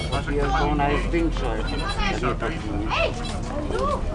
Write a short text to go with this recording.
This recording was captured with a Sony PCM-D100 at the city marketplace on a Friday when the usual market trade was taking place.